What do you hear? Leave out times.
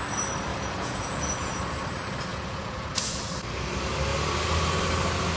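Orion VII transit buses and road traffic, with the bus engines' low hum as the buses drive past and pull away.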